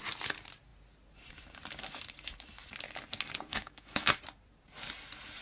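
Thin plastic packaging crinkling and rustling as a black plastic phone bumper case is pulled out of its frosted bag. It comes in three spells, with sharp crackles about three and a half seconds in and a steadier sliding rustle near the end.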